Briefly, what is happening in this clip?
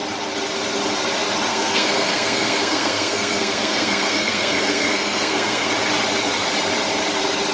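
Steady whirring hum of a kitchen exhaust fan running, with a few light clicks of a steel ladle against the pan.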